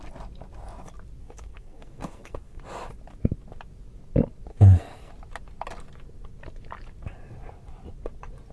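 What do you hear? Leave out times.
Sipping boba milk tea through a straw and chewing the tapioca pearls: soft sucks with many small wet mouth clicks and smacks scattered throughout.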